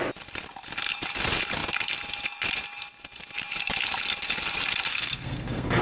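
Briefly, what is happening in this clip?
A box cutter slicing packing tape on a cardboard box.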